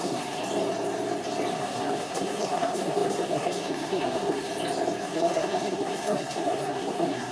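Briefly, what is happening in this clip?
Steady rushing noise with a constant hum running under it, even throughout.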